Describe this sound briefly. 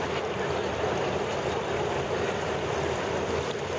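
A steady, loud rushing of moving air, with no breaks or changes in level.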